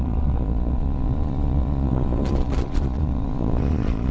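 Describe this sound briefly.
Puch Maxi moped's 50cc two-stroke single-cylinder engine running under load on a rough gravel climb.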